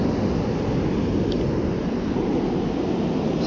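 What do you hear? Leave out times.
Ocean surf breaking on a beach.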